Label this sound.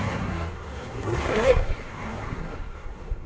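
car exhaust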